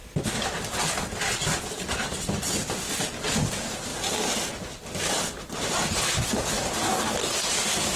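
Foam packing peanuts rustling as hands dig and stir through a cardboard box full of them, an irregular run of crackles and light knocks.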